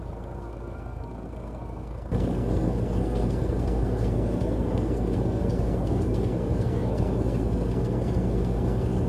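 A tractor engine runs steadily, belt-driving a threshing machine. About two and a half seconds in, the sound steps abruptly much louder and fuller, with a dense mechanical noise over the continuing engine hum.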